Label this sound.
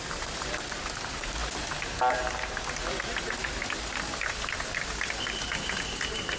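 car horn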